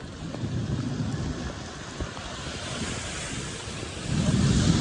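Thunderstorm wind rushing and buffeting the microphone over a steady hiss of rain and water. It grows louder a little past four seconds in.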